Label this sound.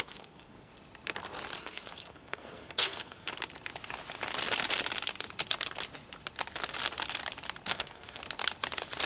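plastic bag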